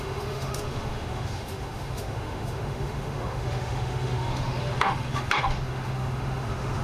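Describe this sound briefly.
A motor engine running steadily.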